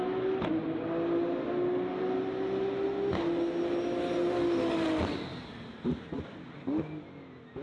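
A DTM GT3 race car engine at full throttle, its note climbing steadily and broken by two upshifts with a sharp crack. About five seconds in the note drops as the car lifts off for braking, then three quick throttle blips on the downshifts come as the sound fades.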